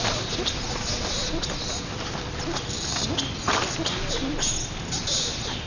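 Bursts of high-pitched animal squeaks and chirps coming and going every second or so, some wavering in pitch, over the outdoor background.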